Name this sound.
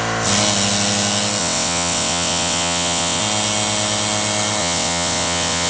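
die grinder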